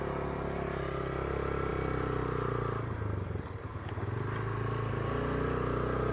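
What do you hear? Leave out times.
Motorcycle engine pulling away and accelerating through the gears.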